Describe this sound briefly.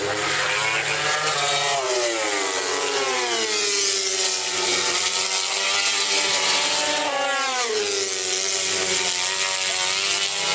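Racing motorcycle engines at high revs as several bikes run down a wet straight, the engine note falling in long downward glides as they pass.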